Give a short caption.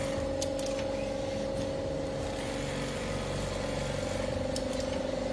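TYPICAL TC151A computerized template sewing machine running, its sewing head travelling over the template as it stitches, giving a steady mechanical whir.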